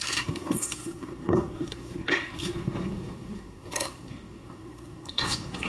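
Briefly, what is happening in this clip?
Kitchen clatter of pans and utensils: scattered clinks and knocks.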